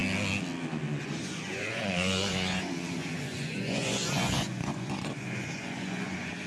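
Several standard underbone motorcycles racing on a dirt track, their engines revving up and down with several engine notes overlapping as they go.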